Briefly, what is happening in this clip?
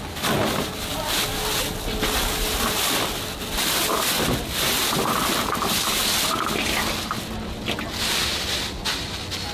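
Water running and splashing into a metal bowl of chopped Chinese kale.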